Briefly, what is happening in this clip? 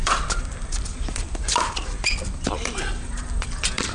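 Pickleball rally: paddles hitting a plastic pickleball.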